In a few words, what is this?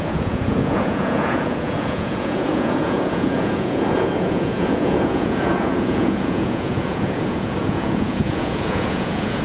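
ocean waves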